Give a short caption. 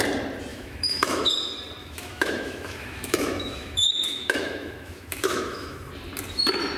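Pickleball rally.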